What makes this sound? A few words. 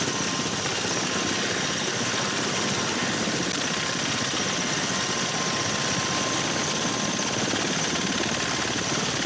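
helicopter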